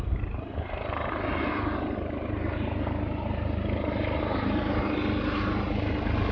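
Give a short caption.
Large twin-turbine Super Puma-type helicopter flying past.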